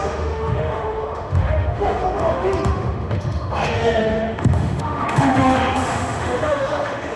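Basketball bouncing on a hardwood gym floor during play, with a sharp bounce about four and a half seconds in, amid players' and spectators' voices echoing in a large hall.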